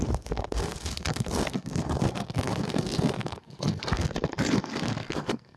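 Plastic bag crinkling and rustling right against the phone's microphone as the phone is handled inside it: dense, irregular crackling that drops away sharply just before the end.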